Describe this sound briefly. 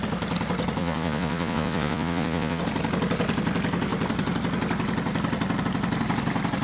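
Johnson 9.9 Sea-Horse two-stroke outboard motor running steadily with its lower unit in a test barrel of water, the water churning around it.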